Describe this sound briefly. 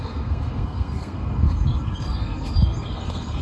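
Wind rumbling on the microphone and footsteps on an asphalt path while walking.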